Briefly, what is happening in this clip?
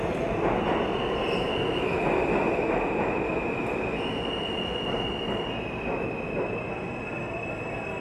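New York City subway train moving along the platform.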